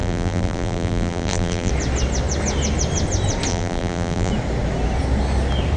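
A songbird sings a quick trill of about a dozen short descending notes, about two seconds in, with a few fainter chirps later. A steady low rumble runs underneath.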